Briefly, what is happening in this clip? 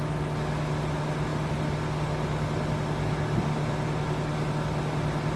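Trane XR central air conditioner's outdoor condenser unit running steadily: a constant low hum under the even rush of the spinning condenser fan.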